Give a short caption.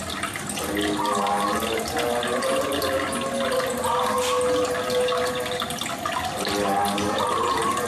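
Aquarium water running and splashing steadily, as from a filter outflow or air bubbling into the tank.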